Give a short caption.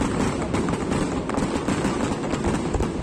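Aerial fireworks display.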